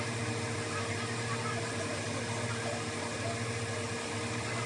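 Steady low machine hum with a faint even hiss.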